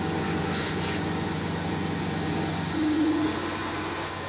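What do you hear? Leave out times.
Shop vacuum running with its nozzle held at the cutter, sucking up chips, over a Tormach PCNC 1100 CNC mill cutting a UHMW polyethylene disc.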